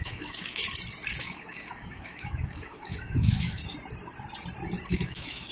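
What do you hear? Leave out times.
A pile of dry chalk sticks clattering and clinking against one another as a hand stirs and spreads them, with many irregular light clicks and a few duller knocks.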